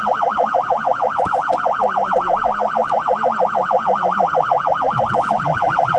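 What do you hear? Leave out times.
Ambulance siren on a fast warble.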